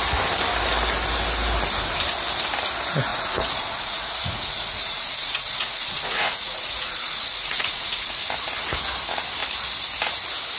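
Steady high-pitched insect chorus, with faint scattered ticks and rustles of hands pressing an adhesive repair patch onto the vinyl of an inflatable pool.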